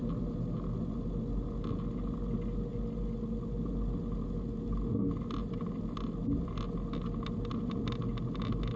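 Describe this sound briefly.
Fiat Panda Cross driving on a snowy road, heard from inside the cabin: steady engine and tyre rumble.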